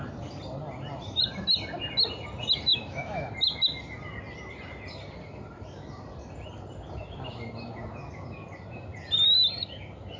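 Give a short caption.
White-rumped shama singing. It opens with a fast run of repeated whistles, each sliding downward. After a short pause it gives a quickening series of lower notes.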